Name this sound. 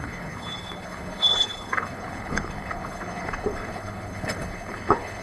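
golf cart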